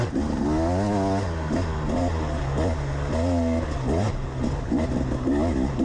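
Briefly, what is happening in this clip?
KTM dirt bike engine under hard riding, revving up and dropping back over and over as the throttle is rolled on and off.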